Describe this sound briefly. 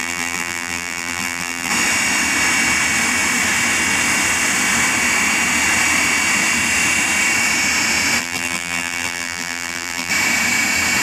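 Jet engine of the Aftershock jet fire truck running steadily: a loud rushing noise with a high, steady turbine whine.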